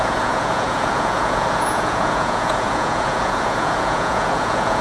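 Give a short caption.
City traffic noise heard from inside a moving car.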